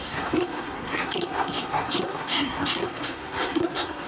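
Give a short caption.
Mechanical power press punching holes in a steel muffler tube.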